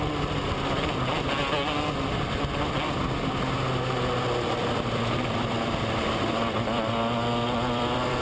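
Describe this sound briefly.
Racing kart engine heard from on board the kart, running hard throughout. Its pitch rises and falls again and again as it revs up and drops off through the laps.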